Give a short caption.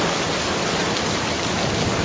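Steady rain falling: an even hiss with faint ticks of drops.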